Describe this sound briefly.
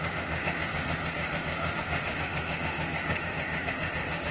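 Air-cooled diesel engine of a green Torpedo tractor idling steadily, heard close to the open engine bay.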